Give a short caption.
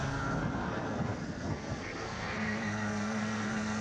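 Onboard sound of a DMAX kart's two-stroke engine running hard at speed.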